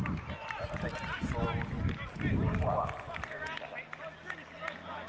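Several voices of players and spectators talking and calling out at a football ground, with scattered sharp knocks or claps among them.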